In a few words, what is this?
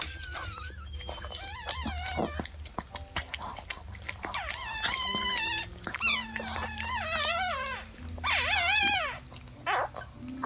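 dog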